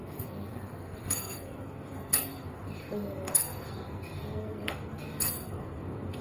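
Sharp metallic clinks, about five of them a second or so apart with smaller ticks between, as the metal fittings of a standing fan are handled and fitted together during assembly.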